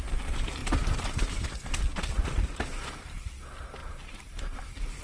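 Mountain bike riding down a wet dirt trail: steady wind rumble on the microphone, with the bike rattling and knocking sharply over bumps and roots every second or so.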